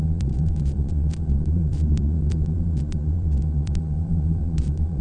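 Steady low rumble of a helicopter's engine and rotor, with a faint steady whine above it.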